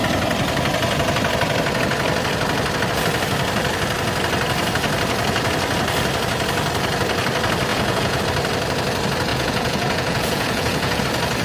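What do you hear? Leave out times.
Small engine-powered paddy thresher running steadily: the engine's drone mixed with the rattle of the spinning drum as rice bundles are held against it and the grain is stripped off.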